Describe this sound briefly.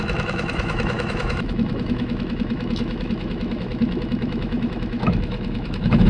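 Small skiff outboard motor running steadily at trolling speed, with a steady whine over its running for most of the stretch.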